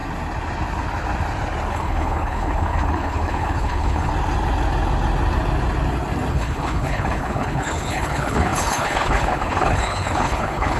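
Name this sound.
truck engine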